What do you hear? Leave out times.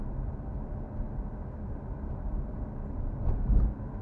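Car driving along a city street, heard from inside the cabin: a steady low rumble of engine and tyres on the road.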